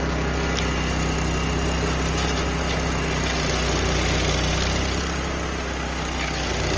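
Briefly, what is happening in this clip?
Vermeer SC252 stump grinder running hard as its cutter wheel grinds down a tulip poplar stump.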